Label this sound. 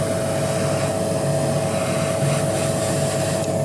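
airbrush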